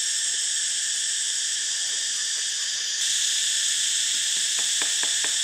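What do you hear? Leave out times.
Steady, high-pitched insect drone.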